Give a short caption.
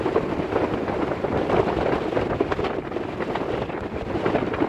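Wind buffeting the microphone on the open deck of a ferry under way: a rough, steady rushing that swells and eases.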